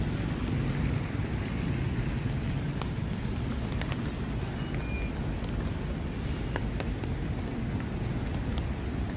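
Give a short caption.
Steady city traffic on rain-wet streets, with rain falling.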